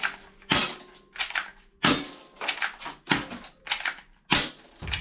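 Toy guns clattering and knocking against one another as hands rummage through a box full of them: a run of irregular sharp clacks, one or two a second.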